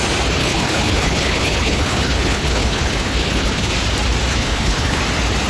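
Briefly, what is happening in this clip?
Heavy rain and strong wind in a storm: a steady wash of noise.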